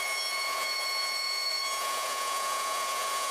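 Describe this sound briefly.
Table-mounted wood router running at full speed with a high whine while the bit cuts a board fed along the fence.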